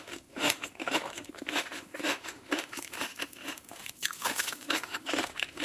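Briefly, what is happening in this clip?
Close-miked biting and chewing of crispy fried chicken, its crust crunching in a dense, irregular run of crackles.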